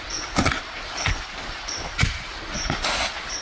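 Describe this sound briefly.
Hand hoe chopping into damp soil again and again, digging planting holes. Two heavy strikes come first.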